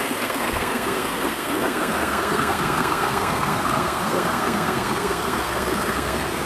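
Mountain stream water rushing and splashing steadily over rocks in a small cascade.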